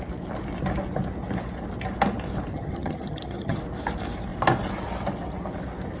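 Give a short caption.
A stir fry sizzling steadily in a hot pan on high heat as its sauce thickens.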